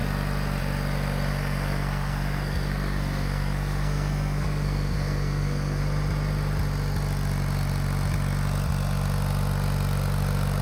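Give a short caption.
Simplicity garden tractor's engine idling steadily.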